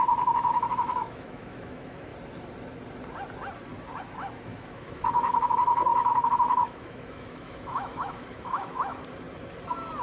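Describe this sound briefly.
Kid Connection plush walking pet dog toy playing recorded puppy sounds through its small speaker.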